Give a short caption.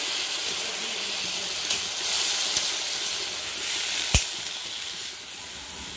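Leafy greens sizzling in oil in an iron kadai while a spatula stirs them, scraping and knocking against the pan.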